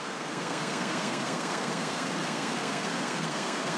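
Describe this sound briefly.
A rocky mountain stream rushing over boulders.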